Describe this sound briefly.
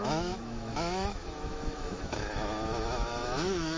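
Two-stroke dirt bike engines running.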